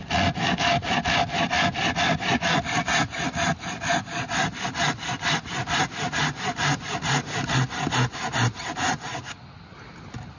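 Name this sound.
hand saw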